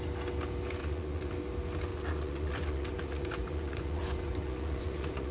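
Small scattered clicks and taps of plastic housing parts and wire connectors being handled, over a steady background hum.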